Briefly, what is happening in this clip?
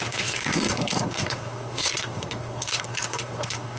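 Plastic food packaging crinkling and rustling in short, irregular bursts as a meal kit's vacuum-packed steak and plastic vegetable tray are handled and unpacked.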